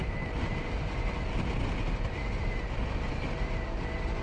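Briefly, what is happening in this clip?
Motor scooter engine running at riding speed under heavy wind rumble on the microphone.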